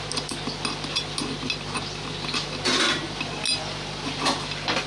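Small metal clicks and clinks of a steel hex key tapping and turning against aluminium shaft-support blocks and their base plate: a dozen or so irregular sharp ticks, with a louder, longer scrape about three seconds in. A steady low hum sits underneath.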